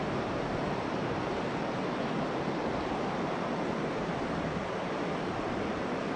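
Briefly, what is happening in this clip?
Steady rush of running water in a limestone cave.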